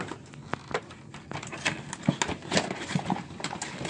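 Cardboard toy packaging being handled and pulled apart: irregular taps, scrapes and crinkles of card.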